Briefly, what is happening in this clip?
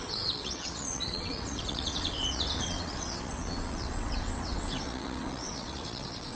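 Several songbirds singing and chirping at once, many short quick chirps and trills overlapping, over a steady outdoor background hiss.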